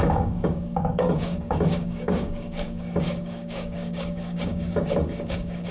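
Chef's knife rapidly chopping onion on a wooden board: a fast, even run of knocks, about four to five a second, with a louder stroke near the end.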